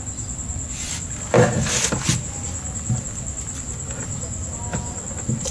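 Hand work inside a washing machine's opened housing: one sharp knock about a second in, then a few fainter clicks and rattles. A steady high cricket chirring runs underneath.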